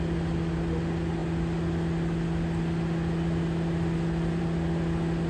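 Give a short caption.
BYD electric garbage truck running with a steady low hum over a background of mechanical noise.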